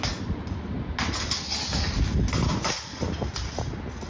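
Stainless steel dish-rack frames and wire panels being handled and fitted together: metal clinking, knocking and scraping, loudest a little past halfway through.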